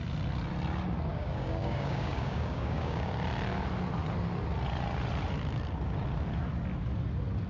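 Motorcycle engines running close by: a loud, steady low rumble, with the pitch of an engine rising briefly a second or two in.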